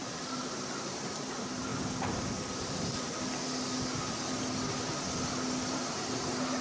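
A car engine idling with a steady hum and a constant low tone, growing slightly louder, and a single sharp click about two seconds in.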